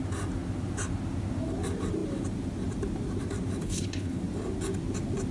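Felt-tip pen writing on paper: faint, short scratches of separate pen strokes at an irregular pace.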